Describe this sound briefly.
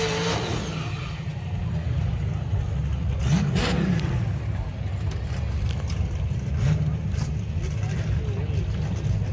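Drag-racing cars' engines rumbling at the starting line.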